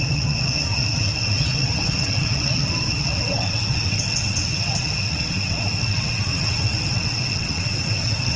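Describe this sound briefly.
Steady chorus of insects shrilling: a constant high buzz at a couple of even pitches.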